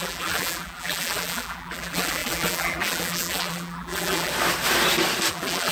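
Thin nylon windbreaker fabric rustling and swishing as the jackets are handled and turned over, with a sharper swish about two and a half seconds in.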